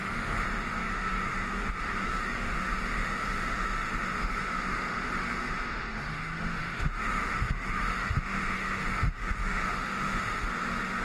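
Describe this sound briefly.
Snowmobile engine running at speed, with a steady rushing noise from the track and snow; the engine pitch dips and climbs a few times as the throttle changes.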